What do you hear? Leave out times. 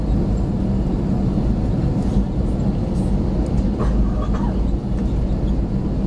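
Airbus A321 cabin noise: the jet engines' steady hum and a low rumble, unchanging in level.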